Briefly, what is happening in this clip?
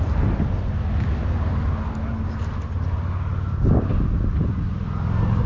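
A steady low engine hum from a vehicle running nearby.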